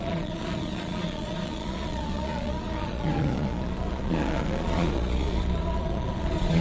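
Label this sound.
RC helicopter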